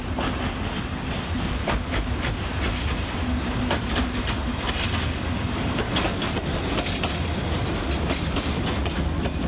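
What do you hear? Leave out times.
Narrow-gauge steam train passing close by: loud rumble and wheel clatter from the locomotive and carriages.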